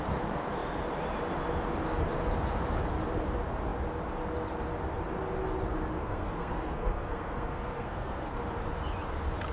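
Steady rushing outdoor background noise, heaviest in the low end, with faint high-pitched bird chirps about five times, spread through.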